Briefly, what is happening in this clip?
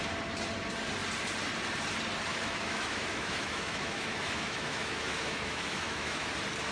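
Automatic horizontal hydraulic baling press running.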